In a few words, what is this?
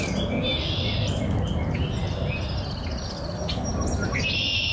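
songbird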